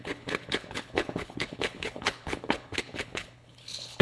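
Hand pepper mill grinding black pepper: a quick run of dry clicks at about five a second as the mill is twisted, stopping a little before the end.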